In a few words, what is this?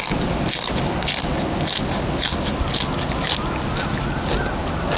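chewing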